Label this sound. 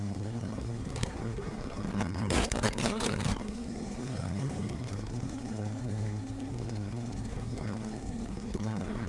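drone motor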